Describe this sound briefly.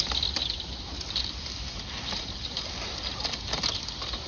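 Thin lake-surface ice cracking and breaking up along the shore: an irregular scatter of many small, sharp clicks and crackles, a sound of the lake in deep winter.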